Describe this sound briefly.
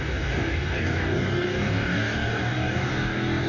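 Yamaha R1 sportbike's inline-four engine at speed on a racetrack, heard onboard under heavy wind rush.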